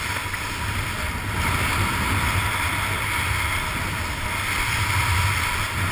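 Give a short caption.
Kiteboard riding fast over choppy water: water hissing and slapping under the board, with wind rumbling on the microphone.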